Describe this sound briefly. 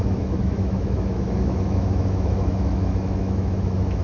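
Cessna 208 Grand Caravan's PT6A turboprop engine and propeller, a steady drone inside the cockpit during landing.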